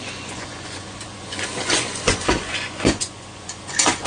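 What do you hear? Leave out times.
Scattered metallic clinks, clicks and knocks as a Roberts R707 transistor radio's metal chassis and its circuit module are handled and worked loose by hand.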